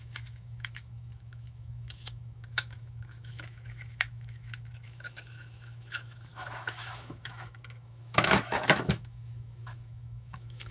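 Die-cut cardstock pieces being popped out of their cut sheet and handled on a clear cutting plate: a run of small sharp paper clicks and light rustles, with a louder burst of paper rustling and clatter about eight seconds in. A low steady hum sits underneath.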